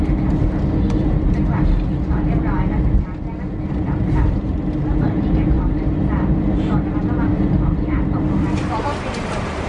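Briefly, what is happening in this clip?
Boeing 747 cabin noise as the plane rolls along the ground after landing.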